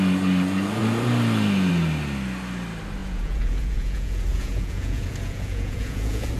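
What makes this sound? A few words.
car engine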